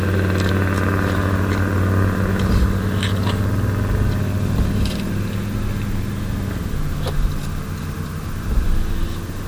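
Coin-operated air compressor running with a steady hum while it inflates a motorcycle tyre that has just been plugged. Its pitch shifts about two-thirds of the way in, and there are a few faint clicks.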